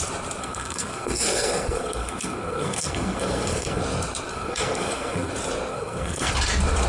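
Small clicks and rubbing of hard plastic as an action figure and its red plastic ring accessory are handled and fitted into the clip on its back, with a sharper click about four and a half seconds in.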